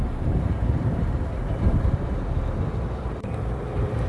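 A two-wheeler's engine running at a steady road speed, a continuous low rumble mixed with wind rush on the microphone.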